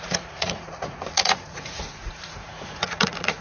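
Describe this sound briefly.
Irregular plastic clicks, snaps and knocks as gloved hands and a screwdriver work the clips of a removed BMW F31 tail light housing and its bulb carrier.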